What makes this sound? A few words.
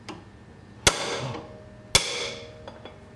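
hammer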